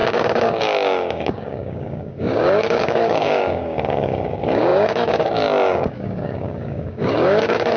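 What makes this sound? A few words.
car engine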